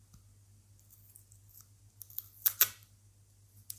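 A few light rustles, then a quick cluster of sharp clicks a little past halfway, the two loudest close together, from a small object being handled.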